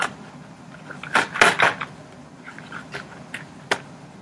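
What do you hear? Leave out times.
Crayons and a paper handout being handled on a desk: scattered sharp clicks and knocks.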